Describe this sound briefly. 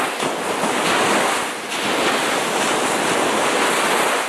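Surf breaking and washing up a sandy beach, a steady rush of noise that swells and eases, with wind buffeting the microphone.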